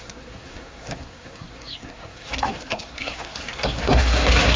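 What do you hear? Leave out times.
Young racing pigeons bathing in a shallow crate of water: repeated bursts of splashing and wing-flapping.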